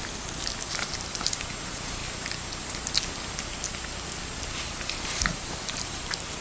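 Small wet clicks and smacks scattered throughout as a Yorkshire Terrier mother licks and nuzzles her young puppies, with a single soft thump about five and a half seconds in.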